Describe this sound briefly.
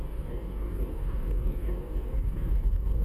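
Inside the cabin of a Honda CR-Z cruising on an open road: a steady low rumble of engine and road noise.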